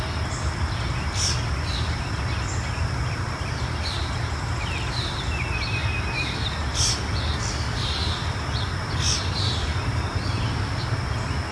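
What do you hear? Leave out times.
Outdoor ambience: small birds chirping in short, scattered calls over a steady low rumble, with a faint steady high-pitched tone underneath.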